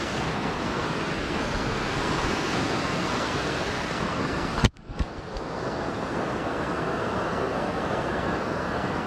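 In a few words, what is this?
spillway water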